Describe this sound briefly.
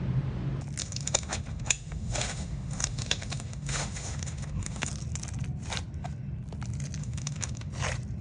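Homemade glue-and-liquid-starch slime being squeezed and kneaded by hand, giving a dense, irregular run of wet clicks and crackly pops as small air bubbles trapped inside burst.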